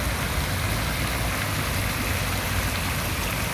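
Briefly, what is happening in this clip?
Fountain water jets spraying and splashing steadily into a basin, a continuous hiss with a low rumble underneath.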